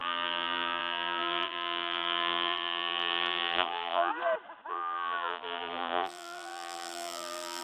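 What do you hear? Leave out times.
Radio-controlled cars' motors revving, their whine rising and falling in pitch as they speed and slide, changing abruptly from one short clip to the next.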